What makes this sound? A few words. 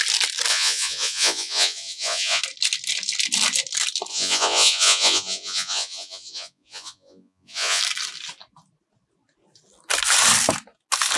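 plastic wrapper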